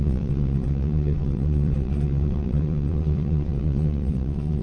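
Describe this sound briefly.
Cabin noise of an Airbus A320-232 taxiing, its IAE V2500 engines running at idle.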